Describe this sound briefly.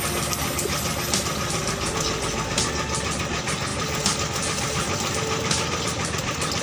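Fishing boat's engine running steadily, a constant low chugging.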